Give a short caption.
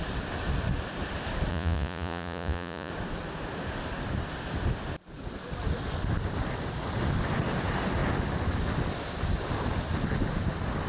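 Strong gusty wind buffeting the microphone over the wash of a choppy, whitecapped sea.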